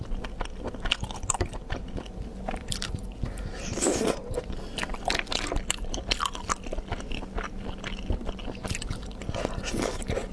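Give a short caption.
Close-miked eating of spicy sea snails in chili oil.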